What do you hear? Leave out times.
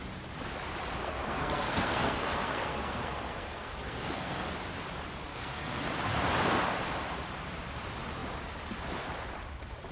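Small sea waves washing onto a sandy beach.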